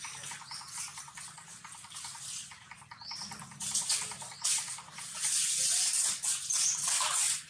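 Dry fallen leaves rustling and crackling as macaques move about and paw through them, loudest about four to seven seconds in. A few short high squeaks or chirps are also heard.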